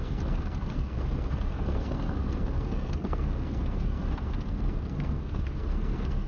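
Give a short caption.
Car driving slowly on a rough dirt road: a steady low rumble of engine and tyres, with a few small scattered knocks.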